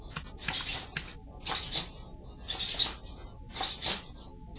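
SpotMicro quadruped robot walking forward while turning left: faint rhythmic scuffing, about one burst a second, in step with its gait.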